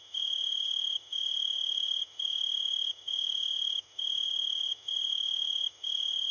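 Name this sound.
cricket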